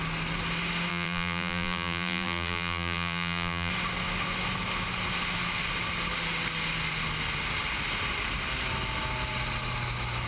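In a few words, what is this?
race car engine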